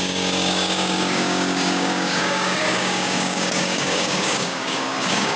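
Knocking on a glass-paned wooden door: a few light knocks about three and a half seconds in, then one sharper knock near the end, over a steady machine-like hum.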